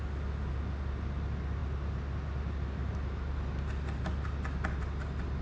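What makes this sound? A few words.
background hum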